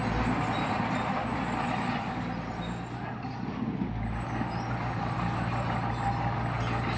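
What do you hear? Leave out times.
Diesel engine of a Komatsu D20P crawler bulldozer running steadily.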